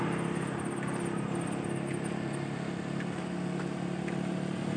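A motor vehicle's engine running steadily on the road, a low hum that grows a little louder near the end as it draws closer.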